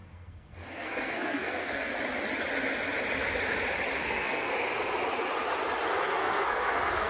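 Running water of a stream, fading in after about a second and then holding as a steady, even rush.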